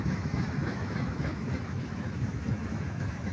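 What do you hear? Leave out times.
Freight train of tank cars rolling past at close range.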